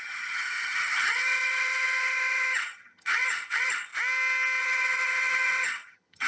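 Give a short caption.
Brushless cordless drill motor run with no load.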